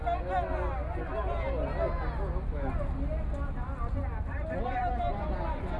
Zhongshan S. Rd., Taipei City - Protest
Protest, Sony PCM D50 + Soundman OKM II